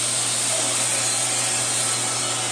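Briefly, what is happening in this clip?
Wood-Mizer LT50 band sawmill, driven by its electric motor, sawing lengthwise through a walnut log: a loud, steady running noise with a strong high hiss from the band blade in the wood.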